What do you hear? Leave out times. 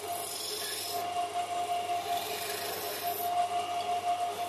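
Wood lathe spinning a small wooden spindle while a hand-held turning chisel cuts into it: a hissing, scraping cut that swells and fades over several passes above the lathe's steady hum.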